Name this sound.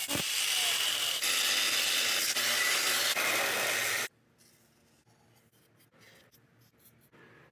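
hammer and power tool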